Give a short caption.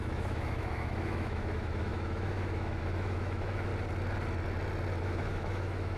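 BMW F850GS parallel-twin engine idling in first gear.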